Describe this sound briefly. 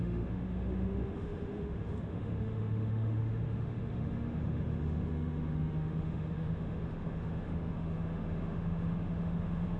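Sendai city bus driving, heard from inside the passenger cabin.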